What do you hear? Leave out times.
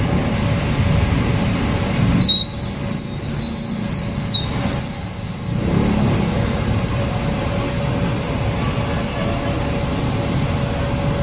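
Steady street background noise with a low traffic-like rumble and a faint steady hum.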